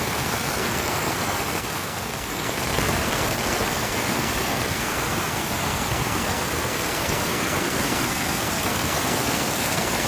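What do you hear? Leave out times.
Floodwater rushing down a street, a steady rushing noise.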